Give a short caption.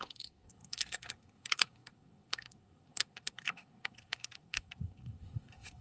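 Irregular sharp clicks and clinks of .300 Win Mag cartridges being pressed one by one into a bolt-action hunting rifle's magazine.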